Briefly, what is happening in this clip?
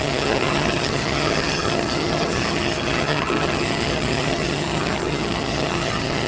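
Automatic CNC fabric cutting machine running: a steady mechanical whir that does not let up, with a few short faint whines now and then as the cutting head moves.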